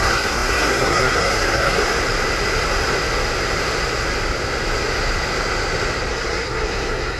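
One long, slow exhale close to a clip-on microphone, a steady breathy hiss that fades a little toward the end, taken during a held neck stretch.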